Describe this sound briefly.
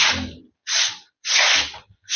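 Broom sweeping water across a wet concrete pig-pen floor.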